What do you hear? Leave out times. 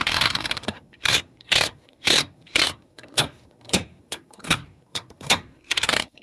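Small magnetic balls clicking as they snap onto one another while rows are laid into a flat sheet: a quick, irregular run of sharp little clicks.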